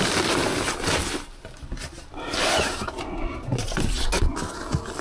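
Nylon fabric rustling and a stiff sheet scraping as it is slid into a sleeve of a dog back-seat cover, with a few light knocks of handling.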